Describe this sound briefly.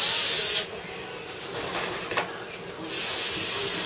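Airbrush (Harder & Steenbeck Infinity) spraying paint.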